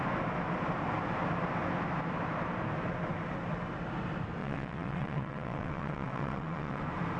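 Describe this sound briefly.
Steady road noise of a car driving through a road tunnel, heard from inside the cabin: tyre and engine hum with a constant low drone.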